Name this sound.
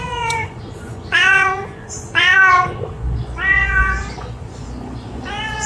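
kitten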